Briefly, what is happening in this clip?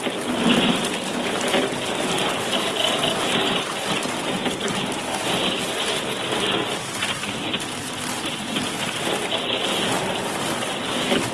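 Dense, steady crackle of countless tiny clicks from a recording of thawing pond ice sheets cracking and breaking, reworked by computer into a continuous texture.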